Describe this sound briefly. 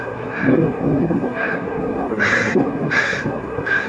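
A bird calling over and over.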